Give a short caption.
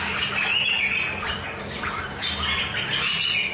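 A mixed flock of caged rosellas squawking and chirping in many short, overlapping calls, over a steady low hum.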